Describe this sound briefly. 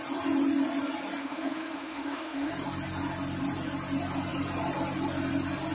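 Air-fed paint spray gun hissing steadily as it sprays paint.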